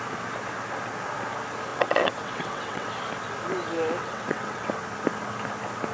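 Handling noise: a brief rattle of sharp clicks about one and a half seconds in, then a few single light clicks, over a steady hiss and faint low voices.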